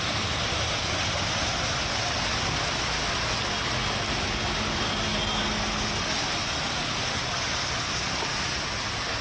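Vehicles driving through floodwater on a road: a steady wash of splashing, rushing water with engines running underneath.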